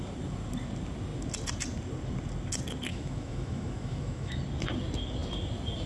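Outdoor background noise, a steady low rumble, with a few faint clicks scattered through it and one sharper click about four and a half seconds in.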